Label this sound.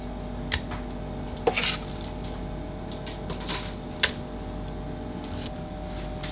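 kitchen ambience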